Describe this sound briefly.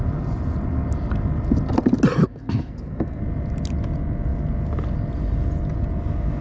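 Steady low rumble of wind and water on the microphone, with scattered clicks and knocks from a spinning rod and reel being handled in a kayak.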